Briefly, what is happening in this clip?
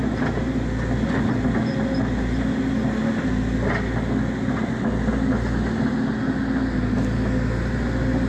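Volvo EC210D crawler excavator's diesel engine running steadily under load while the machine digs with its bucket, with a few sharp knocks.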